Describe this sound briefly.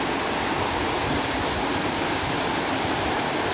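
Steady rush of a shallow river running over rocks and small rapids.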